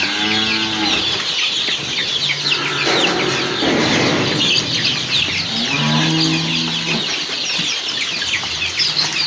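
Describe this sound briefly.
A shed full of young desi chicks cheeping constantly: a dense, high chatter of many birds at once.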